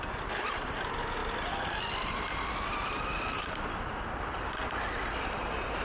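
HSP Brontosaurus electric RC monster truck driving off on a snowy road, its motor whining and rising in pitch as it picks up speed, with a few light clicks.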